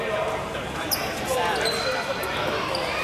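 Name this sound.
basketball game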